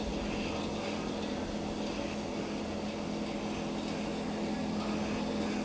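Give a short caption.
Electric space heater running: a steady fan whir with a constant low hum.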